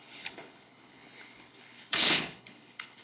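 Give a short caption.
Metal sheet pan being set down and shifted on a granite countertop.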